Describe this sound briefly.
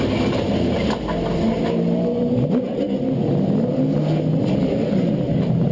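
Limited late model race car's engine heard from inside the cockpit, running at speed with a slowly rising pitch.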